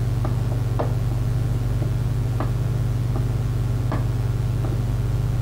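A few faint, scattered clicks, the clearest three spaced about one and a half seconds apart, over a steady low electrical hum. The clicks come from the computer's controls as a hex dump is paged through on screen.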